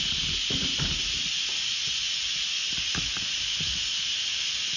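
Instant Pot Smart WiFi electric pressure cooker venting steam through its release valve in a steady, high hiss: a quick release letting the pressure out after a water test.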